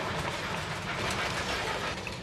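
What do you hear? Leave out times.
Railroad passenger car rolling along the track, heard from on board an open car: a steady rumble of the wheels on the rails with scattered clicks.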